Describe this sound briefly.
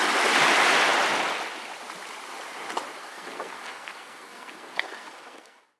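Small waves washing onto a sandy shore.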